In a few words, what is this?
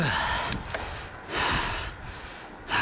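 breathing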